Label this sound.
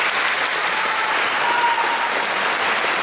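applause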